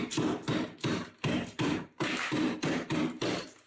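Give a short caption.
Thick freezer frost being chipped and scraped with a flat metal blade.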